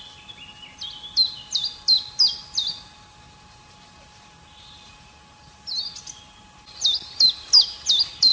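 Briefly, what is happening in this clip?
Small songbirds singing.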